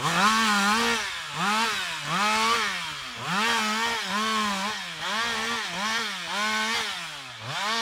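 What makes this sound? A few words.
chainsaw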